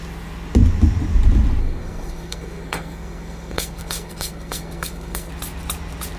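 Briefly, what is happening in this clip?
Scattered small clicks and taps of hands working at a tabletop with a paper towel.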